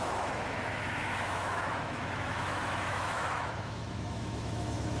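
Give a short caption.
Road traffic: cars and a pickup truck passing close by, their tyre and engine noise swelling and fading.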